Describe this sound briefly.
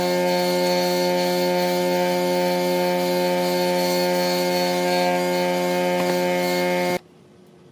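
Bench grinder running at a steady pitch while a small camera housing is ground down to round its shape. The sound starts and stops abruptly and holds level throughout, with a few light handling clicks before it.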